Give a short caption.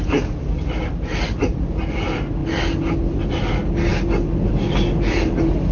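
A man breathing hard and panting with effort as he hangs from a bunk and raises his legs overhead, with a series of short sharp breaths.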